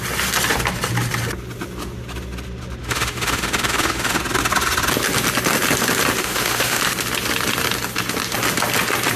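Paper and a plastic zip-lock bag crinkling and rustling as sifted pyrotechnic primer powder is tipped off the paper into the bag. A dense, rapid crackle starts about three seconds in.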